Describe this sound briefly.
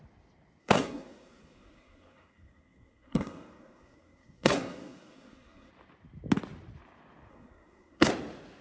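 Cutting Edge Fireworks' 'No Replacements Found' aerial cake firing shell after shell.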